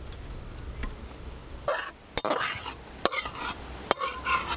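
Metal utensil scraping thick cooked mango pulp out of a metal pan onto a steel plate: several short rasping scrapes beginning about two seconds in, with three sharp knocks of metal on metal.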